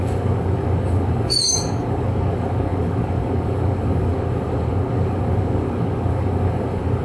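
Steady low room hum with one short, loud, high-pitched squeak or chirp about one and a half seconds in.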